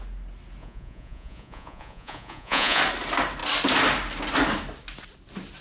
Me opening and closing wooden blinds. Recorded with an iPhone mic.